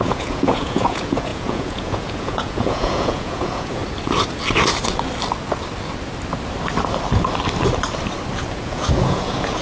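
Capybara biting and chewing a frozen ice pop: quiet, scattered small crunches and mouth clicks, with a cluster of louder bites about four and a half seconds in.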